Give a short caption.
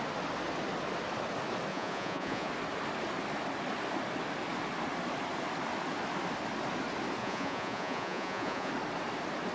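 Mountain creek rushing in white water between snow banks.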